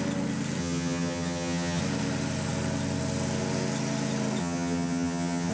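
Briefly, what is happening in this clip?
John Deere S120 riding lawn mower's V-twin engine running steadily under mowing load, its blades cutting grass.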